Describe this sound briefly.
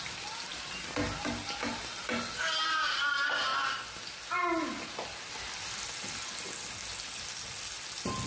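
Sliced hot dogs sizzling in hot oil in a nonstick frying pan.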